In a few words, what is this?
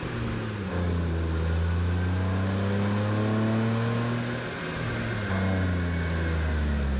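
car engine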